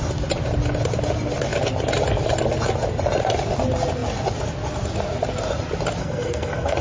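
Fingers rubbing and pressing an adhesive foil patch down onto the inside of a metal pot to seal a hole: a continuous scratchy rubbing with small ticks against the metal, one sharper tick about three and a half seconds in.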